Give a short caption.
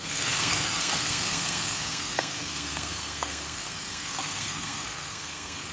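Grated beetroot sizzling in hot ghee in a kadai: a loud frying hiss that slowly dies down.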